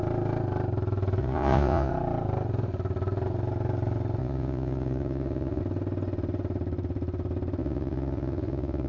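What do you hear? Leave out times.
Honda TRX400EX sport quad's single-cylinder four-stroke engine running at a steady pull through soft, rutted mud.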